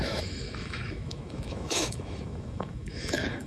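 A man's single sharp, explosive cough about one and a half seconds in, with hoarse, breathy gasps before and after it. It is part of a coughing fit brought on by a very large vape hit.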